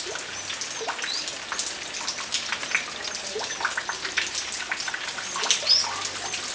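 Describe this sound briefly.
Social flycatchers (bem-te-vi-de-penacho-vermelho), an adult and its fledgling, calling: a scatter of short, sharp chirps throughout.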